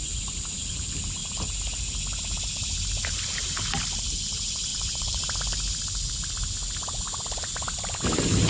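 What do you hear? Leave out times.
Fishing kayak moving quietly along a river: a low, steady water and hull rumble with scattered light knocks, under a constant high-pitched whine.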